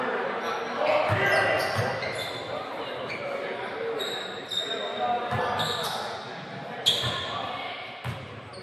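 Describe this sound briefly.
Basketball game in a large gym: balls bouncing on the hardwood court amid indistinct shouting and chatter from players and spectators, echoing in the hall.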